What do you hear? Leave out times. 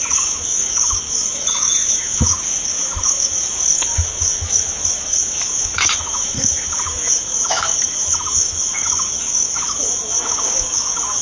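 Insects trilling: a steady high-pitched buzz.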